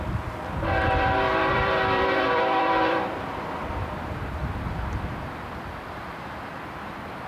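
Air horn of BNSF GE ES44DC diesel locomotives leading a double-stack intermodal train: a short blast, then a longer one of about two and a half seconds, a chord of several steady pitches. The low rumble of the locomotives and rolling train continues underneath and after the horn stops.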